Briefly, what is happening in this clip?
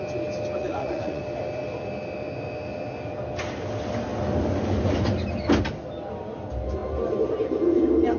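Rubber-tyred VAL driverless metro train idling in a tunnel with a steady hum and two sharp clicks.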